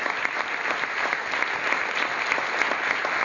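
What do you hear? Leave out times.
Theatre audience applauding steadily, a dense crowd of clapping hands.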